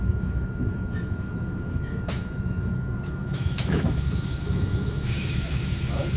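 Solaris Urbino 15 city bus idling at a stop, with a low engine hum and a thin steady whine. Compressed air hisses briefly about two seconds in, then again at length from about three and a half seconds, with a knock around four seconds; the loudest hiss comes near the end.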